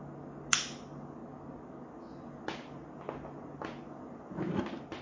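A sharp click about half a second in from the inline switch on an LED tube light's power cord, switching the light on. A few fainter clicks and a short rustle of the cord being handled follow.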